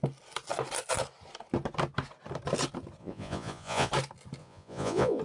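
Cardboard game box being opened by hand: a run of short tearing and scraping noises as the glued flaps are pulled apart.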